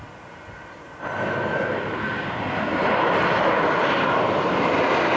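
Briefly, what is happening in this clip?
Dassault Falcon 50's turbofan engines at takeoff power during a touch-and-go climb-out.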